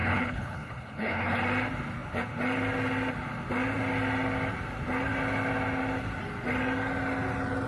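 Eight-wheeled off-road trial truck's diesel engine revving hard under load as the truck climbs a steep dirt bank. It is held at high revs in stretches of about a second or so, broken by brief dips as the throttle is worked.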